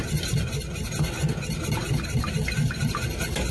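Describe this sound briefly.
Wire whisk stirring liquid sauce in a stainless steel saucepan.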